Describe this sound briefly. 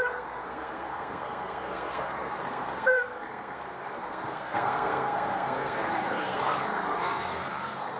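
Radio-controlled 1/10-scale electric stadium trucks racing round an off-road track: a steady high whir of motors and tyres.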